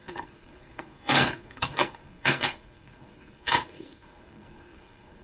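A handful of sharp knocks and clicks, the loudest about one and a half seconds in and the others spread over the next two and a half seconds.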